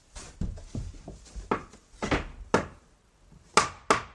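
Blows struck on the wooden frame timber of a greenhouse, knocking a joint into place: about eight knocks at an irregular pace, the last few the hardest.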